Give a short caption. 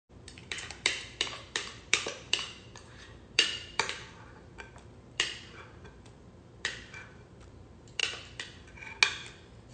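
Metal spoon scraping and clinking against a glass mixing bowl as thick batter is scraped out.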